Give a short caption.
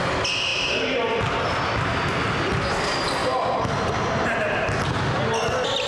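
A basketball bouncing on a hardwood gym floor, with players' indistinct voices echoing in the large hall.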